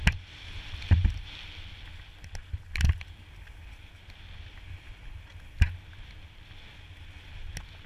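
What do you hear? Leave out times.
Mountain bike rolling fast over a leaf-covered dirt trail: tyres rumbling and hissing through dry leaves, with a dozen or so sharp knocks and rattles as the bike hits roots and bumps.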